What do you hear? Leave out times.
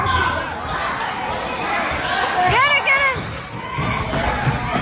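A basketball being dribbled on a gym floor, each bounce echoing in a large hall, with voices calling out over the play.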